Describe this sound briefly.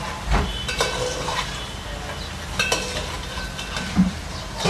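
Chicken pieces sizzling in oil in a steel pan on a high gas flame.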